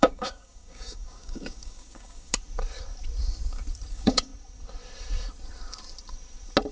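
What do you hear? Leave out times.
Close-up wet chewing and lip smacking while gnawing meat off pork rib bones by hand.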